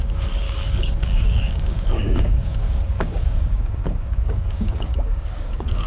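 A spinning reel being cranked under load against a big barracuda, its gears and drag clicking and whirring, over a low steady rumble.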